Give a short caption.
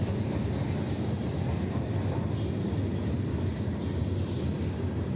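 Freight train's gondola cars rolling past close by, a loud, steady rumble of steel wheels on the rails.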